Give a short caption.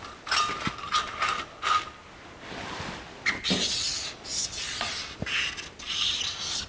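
Handling noise of small carburetor parts and a marker pen on a metal parts tray.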